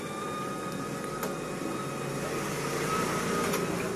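Canon iR 3300 photocopier running a single-sided copy job: a steady mechanical whir of its motors and paper rollers with a steady whine over it and a few light clicks.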